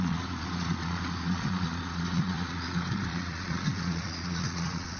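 Tractor engine running steadily with a constant low hum, working a small square baler.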